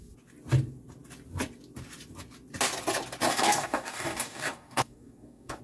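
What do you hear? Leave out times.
Kitchen cleaning sounds: clinks and knocks of dishware and bottles handled at the sink.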